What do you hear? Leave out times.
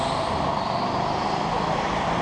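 Go-kart engines running around an indoor track, a steady din whose engine note rises and falls as the karts lap.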